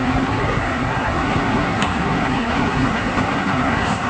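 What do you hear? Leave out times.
A steady engine-like drone runs throughout. Over it come a few sharp clicks and the crinkle of thin plastic bags as they are handled.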